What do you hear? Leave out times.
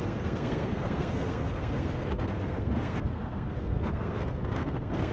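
Steady wind rushing over an action camera's microphone as a mountain bike rides downhill at speed.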